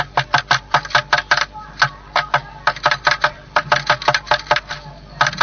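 A blue tit pecking hard at the inner wall of its nest box: runs of sharp taps, about five a second, pausing briefly twice, over a steady low hum.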